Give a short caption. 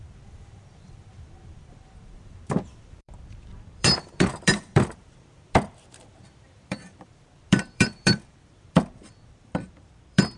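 Cleaver chopping on a thick round wooden chopping block: sharp knocks in irregular clusters of a few quick strokes, with pauses between them and a slight metallic ring on the hardest strokes.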